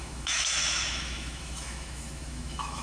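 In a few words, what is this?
altar bells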